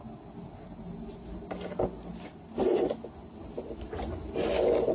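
Small plastic toy pieces being handled and pressed onto a toy figure: a few light clicks and rubs, with one louder knock just before three seconds in.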